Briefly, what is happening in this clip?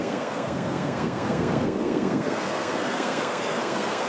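Ocean surf: head-high waves breaking and white water washing in to the shore, a steady rushing noise.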